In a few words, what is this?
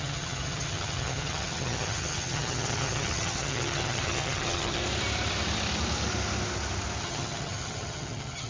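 tractor engine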